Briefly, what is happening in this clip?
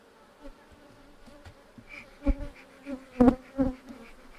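Honey bees buzzing in a steady hum over an open hive box. Several short knocks break through it.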